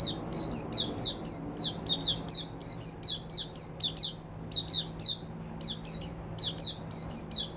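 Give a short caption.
Caged white-eye (mata puteh) singing a long, fast run of high twittering notes.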